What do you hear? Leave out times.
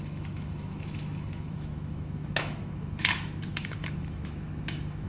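A steady low hum.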